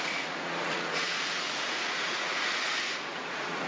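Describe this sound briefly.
Kobelco 350 NLC hydraulic excavator working through a dig-and-load cycle: diesel engine running steadily under load, with a high hydraulic whine that comes and goes as the boom lifts and the machine swings.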